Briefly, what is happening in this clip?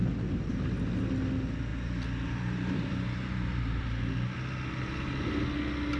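Engine of heavy equipment running steadily.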